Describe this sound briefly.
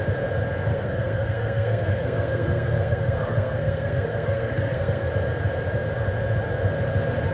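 A steady low rumbling drone like a running machine or fan, with a thin constant whine above it.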